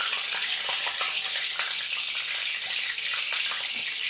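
Hot cooking oil sizzling in a kadai, a steady hiss with scattered small crackles.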